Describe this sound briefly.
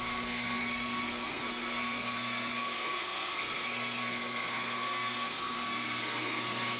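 Electric rotary polisher with a white foam waffle pad running at a slow, steady speed of about 1800 RPM, working cutting compound into a painted car door. It gives a steady motor whine that holds its pitch.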